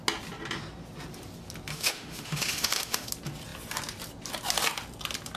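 Cardboard record mailer being handled and cut open along its taped seam: a few sharp clicks, then dense scratchy scraping and crinkling of cardboard and packing tape from about two seconds in.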